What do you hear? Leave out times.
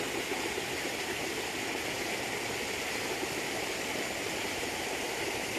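Small mountain waterfall: water pouring steadily over a rock ledge into a pool.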